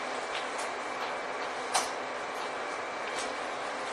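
A few faint, scattered clicks from a computer keyboard, about five in all, the loudest about one and a half seconds in, over a faint steady room hiss.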